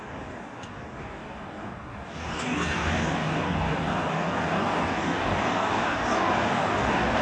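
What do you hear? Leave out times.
City street traffic noise: quiet outdoor ambience with a few faint clicks.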